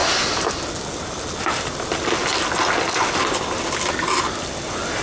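Water coming to the boil in a Jetboil Flash stove: a steady burner hiss with light bubbling and scattered small ticks and crackles.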